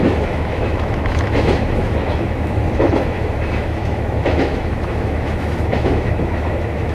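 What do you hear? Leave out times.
KiHa 48 diesel railcar running along the line: a steady low engine and running drone.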